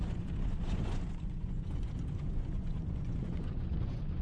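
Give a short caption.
Truck engine running steadily with tyre and road noise from a sandy dirt road, heard from inside the cab.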